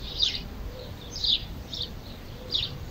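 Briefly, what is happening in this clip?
Many small birds chirping continuously, their short high calls overlapping, over a low steady rumble.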